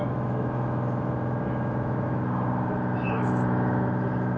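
Charter fishing boat's engine running under way, a steady hum that swells briefly about two-thirds of the way through.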